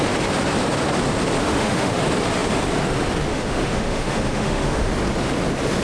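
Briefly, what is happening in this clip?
Water rushing steadily as the river pours over sandstone rocks into a small waterfall, a dense, unbroken noise that grows deeper and fuller a moment in.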